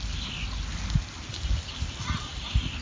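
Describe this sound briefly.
Steady hiss of a sprinkler's water spray, under irregular low thuds and rumble from a horse cantering on sand footing.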